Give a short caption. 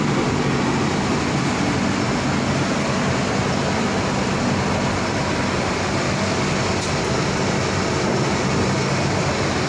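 Industrial component washing machine running.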